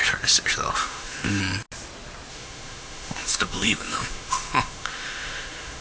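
Anime dialogue in Japanese: characters speaking in two short stretches. The sound cuts out for a split second just before one and a half seconds in.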